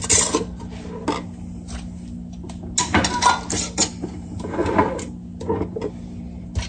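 Metal screw bands clinking and scraping against glass mason jars as they are screwed on fingertip tight over the lids. The light clinks come at uneven intervals, the sharpest about two and a half seconds in, over a faint steady hum.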